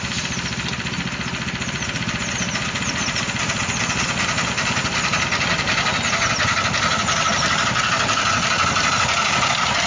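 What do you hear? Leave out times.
Small engine of a 7 1/4 in gauge miniature railway locomotive running as the train approaches and passes close by with its wagons.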